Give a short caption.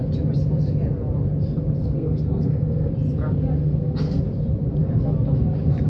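Cabin sound of a Thameslink Class 700 electric multiple unit in motion.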